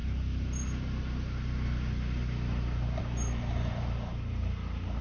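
A motor running steadily nearby, giving a low, even hum, with two faint high squeaks about a second and three and a half seconds in.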